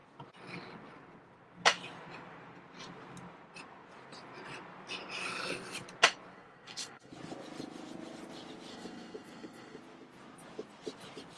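A small knife blade cutting and scraping along the edges of undyed full-grain leather pieces on a cutting mat: intermittent rasping strokes, with two sharp clicks about one and a half seconds in and about six seconds in. A low steady hum comes in about halfway through.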